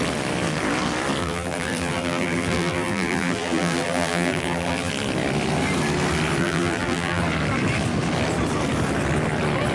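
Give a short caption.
Several motocross bikes racing around the track, their engines revving up and down over and across one another.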